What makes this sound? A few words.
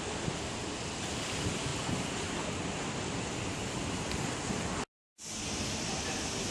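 wind noise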